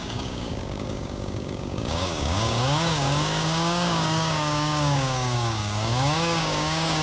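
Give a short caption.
Two-stroke chainsaw cutting Canary Island date palm fronds.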